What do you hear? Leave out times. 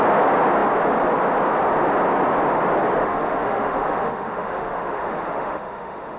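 A 16,000-pound-thrust rocket motor firing as a Marlin test missile leaves the water and climbs.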